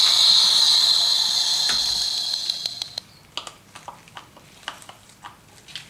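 A loud steady hiss that fades out about three seconds in. It is followed by faint irregular small clicks and crackles as a filled natural gut sausage casing is handled and pricked with a needle.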